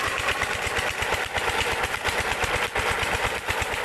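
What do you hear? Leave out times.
12 hp Petter diesel engine running steadily with a rapid, even beat as it drives a tube well pump, with water pouring and splashing from the delivery pipe.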